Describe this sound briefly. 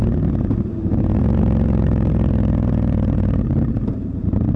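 Triumph Scrambler 1200 XC's 1200 cc parallel-twin engine, heard from the rider's seat.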